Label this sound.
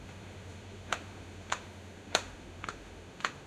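clicks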